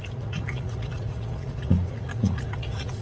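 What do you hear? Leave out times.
White Jindo mother dog eating from a bowl: faint scattered clicks of chewing and licking.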